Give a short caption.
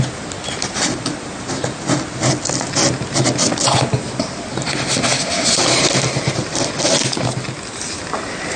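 Tape being cut and pulled off a paper-wrapped cardboard box, the wrapping paper rustling and crinkling. The sound comes as a string of irregular short scrapes, clicks and knocks.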